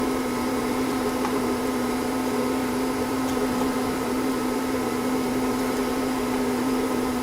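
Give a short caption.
A faint, steady electrical hum with a few faint ticks.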